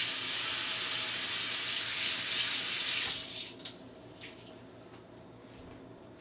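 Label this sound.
water tap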